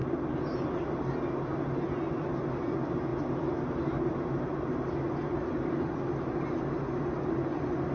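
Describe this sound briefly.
Airliner cabin noise in flight: a steady drone of the engines and rushing air, heard from a passenger seat inside the cabin.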